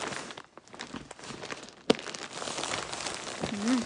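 Plastic wrapping and packing tape crinkling and rustling as a taped package is worked open by hand, with one sharp knock about two seconds in.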